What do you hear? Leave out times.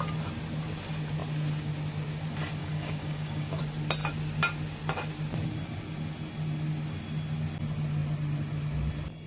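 A steady low machine hum with a few sharp clinks of dishes.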